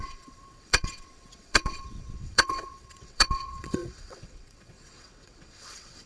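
Five hard blows of a metal tool breaking firewood, evenly spaced a little under a second apart, each with a short metallic ring; the blows stop a little after the midpoint.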